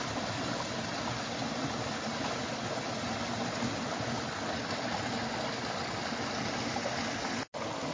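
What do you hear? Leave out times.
Shallow forest stream running over rocks and bamboo tubes, a steady rush of water.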